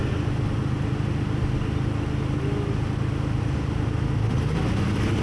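Ford F-150 pickup engines running under load as one truck pulls on a tow rope to drag the other out of soft sand; the engine noise swells near the end.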